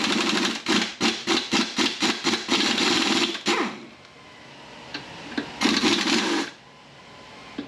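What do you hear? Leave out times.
Hand-held pneumatic wrench with a Torx bit rattling in short bursts on a transmission case bolt: one long run with brief pauses.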